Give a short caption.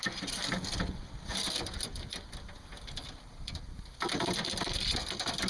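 Splashing, dripping and rustling as a large bass is lifted out of the water and handled in an aluminium john boat.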